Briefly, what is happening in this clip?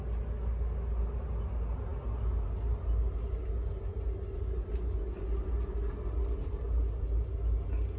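Steady low rumble of a moving sleeper train heard from inside the compartment.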